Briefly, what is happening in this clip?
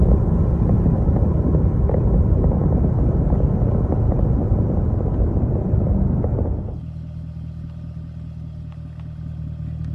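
Jaguar XFR's supercharged V8 accelerating hard with traction control off, heard from inside the cabin.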